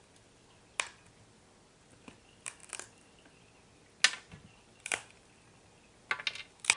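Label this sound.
cutter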